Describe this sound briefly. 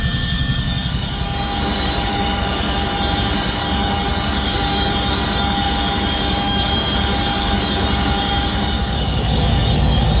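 Military helicopter in flight, heard from inside the cabin: a steady turbine whine of several high tones over the low drone of the rotors.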